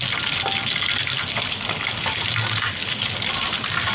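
Batter-coated giant prawns deep-frying in hot oil in a wok, a steady crackling sizzle, as the cooked prawns are lifted out with a metal spatula and wire strainer, which give a few sharp clicks.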